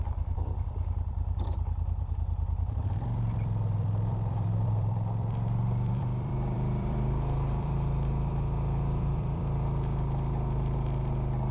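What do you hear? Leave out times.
ATV engine idling with a low, rapid pulsing.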